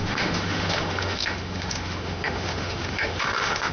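Metal tongs clicking and clinking against a steel tray and wooden chopping board as pieces of crispy roast pork are picked up and moved, in irregular sharp knocks with a short scrape about three and a half seconds in. A steady low hum runs underneath.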